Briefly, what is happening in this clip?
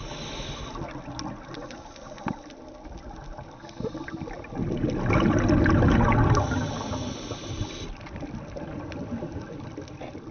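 Scuba diver breathing through a regulator underwater.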